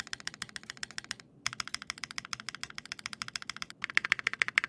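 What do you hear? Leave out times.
Fast runs of keystrokes on a custom mechanical keyboard in a machined aluminium housing (Geonworks Raw ZERO).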